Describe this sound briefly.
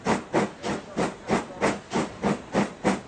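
FS Gr. 625 steam locomotive pulling away from a standstill.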